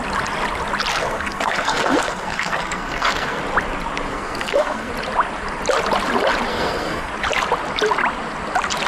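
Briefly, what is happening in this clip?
Moving water on the Pirita River splashing and gurgling.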